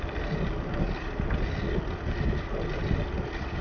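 Wind buffeting the microphone of a camera riding on a moving bicycle: a steady low rumble.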